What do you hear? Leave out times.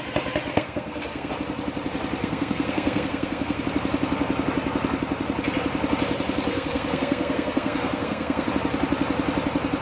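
The engine of a mobile circular-saw rig runs steadily with an even pulsing beat, driving a large circular saw blade. Stretches of brighter hiss come as the blade cuts lengthwise through a log.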